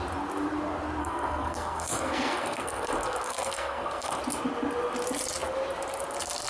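Metal fork mashing ripe avocado in a glass bowl: irregular wet squishing and scraping, with one sharp clink of the fork on the glass about one and a half seconds in.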